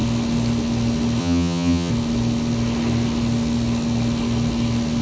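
Steady electrical hum, a low mains-type drone, with a lower layer pulsing evenly a couple of times a second and a faint hiss over it.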